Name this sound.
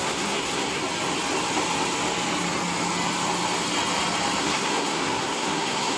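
sawmill saw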